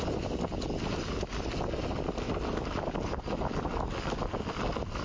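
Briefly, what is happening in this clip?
Mountain bike riding a dirt singletrack trail: wind buffeting the action camera's microphone over the rumble of knobby tyres and frequent clattering knocks from the bike over rough ground, growing a little louder through the run.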